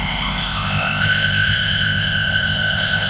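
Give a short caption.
Airbus A321 jet engines running at takeoff power on the takeoff roll.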